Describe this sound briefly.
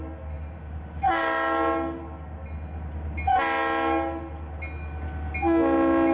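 Norfolk Southern diesel freight locomotive's air horn sounding five blasts for a grade crossing, the first two long, over the low running of its engine.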